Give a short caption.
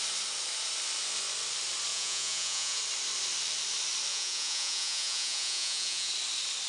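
Homebuilt 2x72-inch belt grinder grinding a piece of mild steel on an old worn belt: a steady grinding noise over the electric motor's hum, broken by a few brief lifts of the steel.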